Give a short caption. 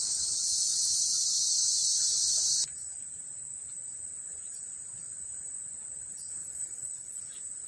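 Steady high-pitched drone of forest insects.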